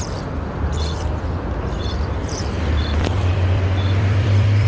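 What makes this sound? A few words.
traffic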